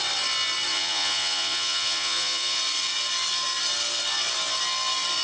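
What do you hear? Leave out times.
Delta table saw ripping rough-sawn one-inch boards, the blade cutting through wood over the steady run of a dust collector.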